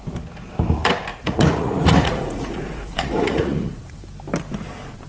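Wooden crate being pushed and set into place on a tabletop: three knocks between about one and two seconds in, then a softer scraping slide.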